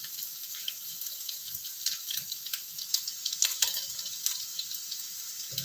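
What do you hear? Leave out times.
Tempeh cubes and small anchovies frying in oil in a wok: a steady sizzle full of fine crackles. A wooden spatula knocks and scrapes against the pan at irregular intervals as it stirs.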